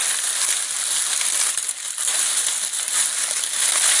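Dry sugarcane leaves crunching and crackling as a wire-mesh rat trap is pushed in among them.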